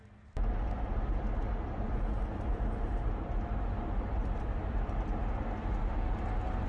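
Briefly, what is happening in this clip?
Car running, heard from inside the cabin: a steady low rumble and road hiss with a faint hum that rises slowly in pitch.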